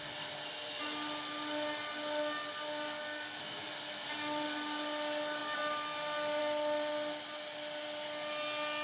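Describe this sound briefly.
CNC router spindle running with its bit carving into a wooden door panel: a steady high whine.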